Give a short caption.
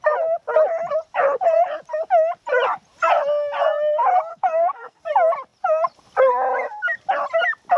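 A pack of beagles baying in full cry, many overlapping bays and yelps in quick succession, the sound of the hounds running a rabbit's scent trail.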